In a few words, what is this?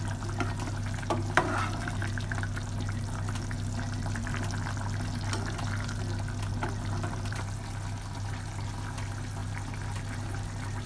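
cooking pot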